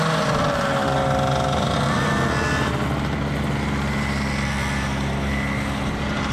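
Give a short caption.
Vintage snowmobiles on wheel kits running past one after another on wet pavement.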